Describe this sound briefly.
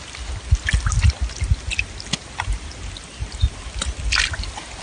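Hands digging and squelching in wet mud for fish.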